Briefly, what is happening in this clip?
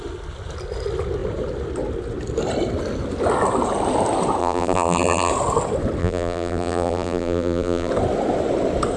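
Small sea waves lapping and sloshing against the shoreline rocks.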